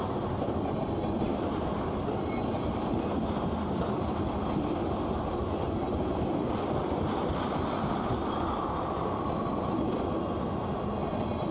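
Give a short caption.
Tank cars of a long freight train rolling past close by: steel wheels running on the rails, a steady loud rumble that neither builds nor fades.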